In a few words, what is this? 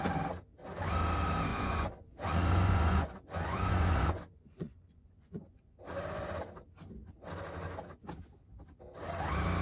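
sewing machine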